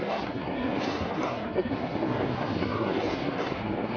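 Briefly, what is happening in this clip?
Passenger train coaches rolling along the track.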